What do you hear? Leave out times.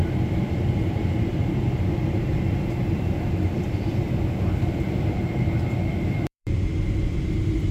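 Steady cabin rumble of a Boeing 777-300ER heard from a window seat beside its GE90 engine during the descent and approach: engine and airflow noise with a faint steady high tone.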